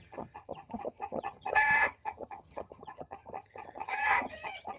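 Broody hen on her nest of newly hatched chicks clucking in a rapid run of short low clucks, with two louder, harsher calls about two seconds in and near the end. This is the protective grumbling of a sitting hen being disturbed on her nest.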